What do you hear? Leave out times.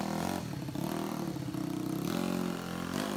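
Modified Yamaha Mio scooter's 215cc engine revving as the scooter rides off, its note rising and dropping several times.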